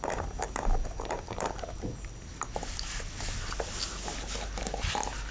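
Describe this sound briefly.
Border collie gnawing a bone: irregular wet crunching and sharp cracking clicks from its teeth on the bone, in busy bursts broken by two brief pauses.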